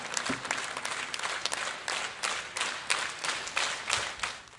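Crowd applause, many hands clapping, dying away near the end.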